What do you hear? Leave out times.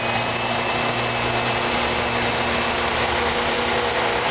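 Truck engine idling steadily, a constant mechanical running noise with a few steady tones, briefly dropping out a few times.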